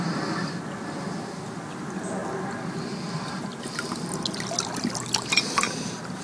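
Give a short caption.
Shallow creek water trickling over gravel, with knocks and scrapes of gravel as someone wades and digs in the creek bed with a metal hand trowel.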